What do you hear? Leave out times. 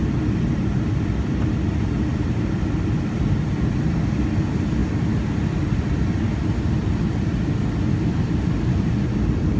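Steady cabin noise of a Boeing 757-200 heard from a window seat beside the wing during the descent to land: jet engines and rushing air, mostly a low rumble with faint steady tones above it.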